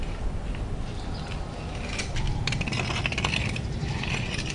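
Car scissor jack being set under the body and its crank rod handled, making irregular light metal clicks and rattles.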